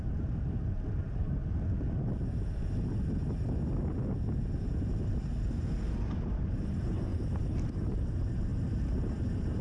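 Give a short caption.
Loud, steady wind buffeting on the microphone of a camera riding along on a moving road bike.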